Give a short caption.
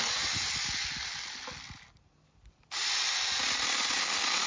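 Small handheld chainsaw cutting thin branches in five separate runs, each starting suddenly and trailing off as the cut finishes.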